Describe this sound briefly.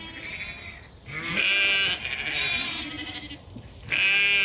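Zwartbles ewes and lambs bleating over and over, higher and deeper calls following one another and sometimes overlapping, many with a wavering pitch.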